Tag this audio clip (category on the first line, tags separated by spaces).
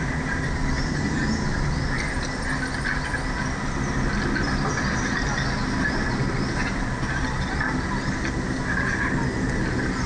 Soundscapes > Nature
raspberry-pi artistic-intervention field-recording weather-data phenological-recording data-to-sound alice-holt-forest nature modified-soundscape sound-installation Dendrophone natural-soundscape soundscape